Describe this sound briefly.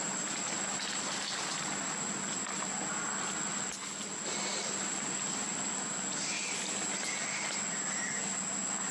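Steady high-pitched drone of insects in forest, with a few sharp clicks scattered through it.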